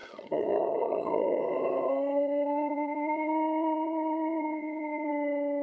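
Husky–German Shepherd mix dog howling in answer to wolves howling: a rough, wavering start for about a second and a half, then one long, steady howl held to the end.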